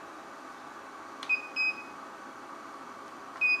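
iCharger 3010B LiPo chargers beeping as their buttons are pressed to start a charge: three short high beeps, two close together about one and a half seconds in and one near the end, the first after a faint click. Under them runs a steady hiss from the power supply's cooling fans.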